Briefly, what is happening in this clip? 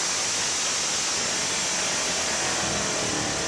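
Plymouth Duster drag car on a chassis dyno.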